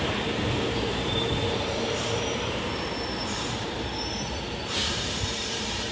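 Metrô DF subway train running past the platform: a steady rumble of wheels on rail with thin, drawn-out squealing tones over it.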